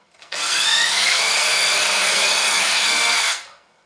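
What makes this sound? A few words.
cordless drill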